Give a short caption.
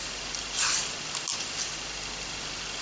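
Small scissors snipping a slip of stamped card in a dozen or so short, faint snips at an uneven pace, cutting closely round small letters.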